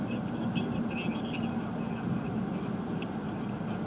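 Steady engine hum and road noise of a car driving at an even speed, heard from inside the cabin.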